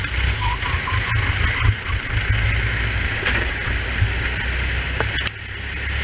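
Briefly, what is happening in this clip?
Racing kart engine running at speed, heard onboard.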